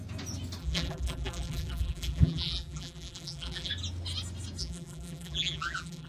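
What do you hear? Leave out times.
Budgerigars and lineolated parakeets chirping and twittering in short, scattered calls, over a steady low hum.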